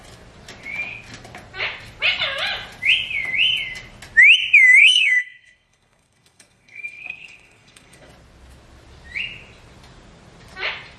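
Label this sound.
parrot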